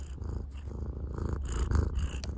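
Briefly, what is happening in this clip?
Domestic cat purring steadily right at the microphone, a continuous low pulsing rumble.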